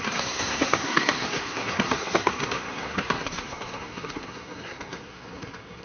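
Train wheels running over station trackwork, clacking irregularly over rail joints and points above a steady rumble. The sound fades over the last couple of seconds and cuts off abruptly near the end.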